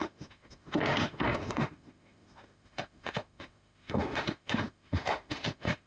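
A deck of cards being shuffled by hand: short clusters of card slaps and rustles, busiest about a second in and again over the last two seconds.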